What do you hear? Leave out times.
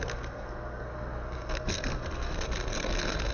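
Car driving on a wet road, heard from inside the cabin: steady tyre and engine noise with a low rumble and a faint slowly drifting hum. Many small rattles and clicks sound over it.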